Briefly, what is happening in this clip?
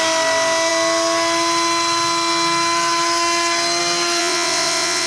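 Handheld electric trim router running steadily while cutting a groove along a mica-laminated board: a steady high whine.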